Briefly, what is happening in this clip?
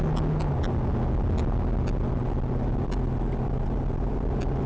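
A BMW 120d's four-cylinder turbodiesel engine heard from inside the cabin while lapping a circuit, its note rising and falling with throttle and gear changes over steady road and tyre noise.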